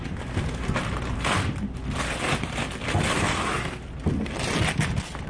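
Christmas wrapping paper crinkling and crackling in irregular bursts as a wrapped present is handled and opened by hand, loudest about a second in and again in the middle of the stretch.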